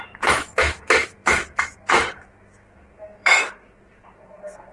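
Metal slotted spatula knocking and clattering against a ridged grill pan: a quick run of about seven knocks over the first two seconds, then one more about three and a half seconds in.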